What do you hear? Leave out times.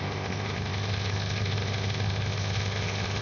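Tractor engine running steadily at idle.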